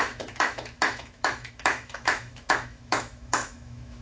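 Hands clapping in a steady rhythm, a little over two loud claps a second, with fainter claps between them; the clapping stops about three and a half seconds in.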